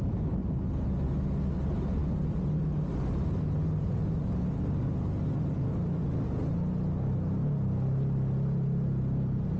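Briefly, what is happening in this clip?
Side-by-side's engine running steadily at low to moderate revs, its pitch drifting up and down a little with the throttle.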